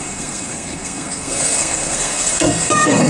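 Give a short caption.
Tap water running into a steel sink.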